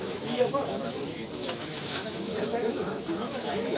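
People talking in the background, with a bird calling among the voices.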